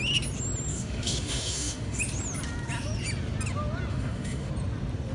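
Long-tailed macaques squealing and screeching: several high, sweeping squeals and a harsh screech in the first three seconds, then a few softer short calls, over a steady low background rumble.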